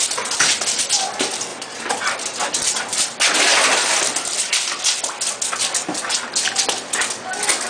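Pit bulls playing, with whimpers and short yips breaking out now and then.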